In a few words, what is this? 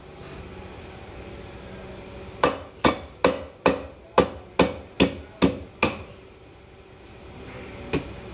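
fish cutting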